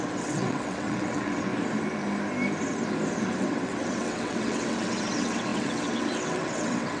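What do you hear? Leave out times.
Steady low hum of engine or traffic noise, with short high calls of Bohemian waxwings repeated throughout.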